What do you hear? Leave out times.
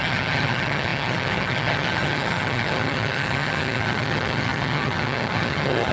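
LHB passenger coach of a superfast express running at about 130 km/h, heard from inside by a door window: a loud, steady rush of wheels on the track mixed with wind.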